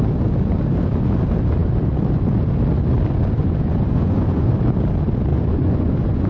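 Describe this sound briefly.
Loud, steady wind noise from the rushing airflow of a hang glider in flight buffeting the microphone.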